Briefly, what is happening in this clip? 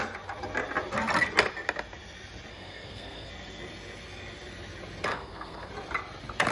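Marbles clattering through a plastic VTech Marble Rush track.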